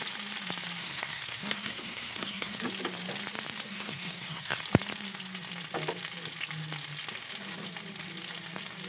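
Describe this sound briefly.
Mung bean sprouts frying in hot oil in a pan, a steady sizzle as a spatula stirs and turns them, with a few sharp clicks of the spatula striking the pan.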